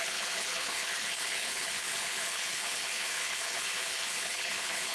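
Vegetables (bok choy, onion and bean sprouts) sizzling steadily in a hot wok while being stir-fried with a plastic spatula.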